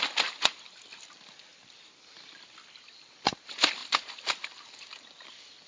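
Water splashing and slapping in a wet carp cradle, in two bursts of sharp splashes: one at the start and another about three and a half seconds in.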